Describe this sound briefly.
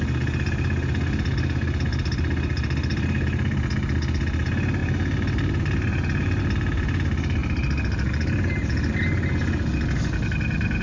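ATV engine running steadily as it is ridden.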